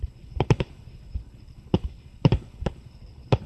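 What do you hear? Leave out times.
Fireworks shells bursting at a distance.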